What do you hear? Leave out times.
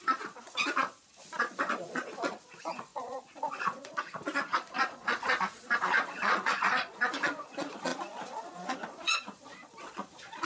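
A flock of hens clucking continuously, many short overlapping calls. There are a couple of sharp clicks.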